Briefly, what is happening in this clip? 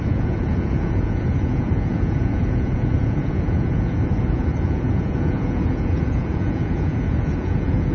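Steady cabin noise of a jet airliner descending to land, heard from a seat over the wing: a low, even rumble of engines and airflow with faint steady tones above it.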